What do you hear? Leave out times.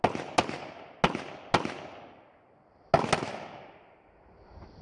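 Gunshots.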